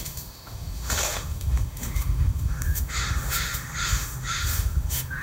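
Hand saw cutting the back cut through a 10-inch alder trunk, in a steady run of strokes about two a second that starts about one and a half seconds in.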